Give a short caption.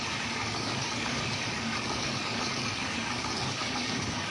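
Indian Railways WDP4D diesel-electric locomotive passing close by with its train, the diesel engine giving a steady low hum over the loud, even rumble of the coaches rolling along the track.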